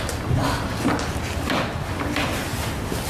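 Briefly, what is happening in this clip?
A child's tricycle being handled as a toddler is lifted onto its seat: scattered light knocks and clicks of its plastic and metal parts.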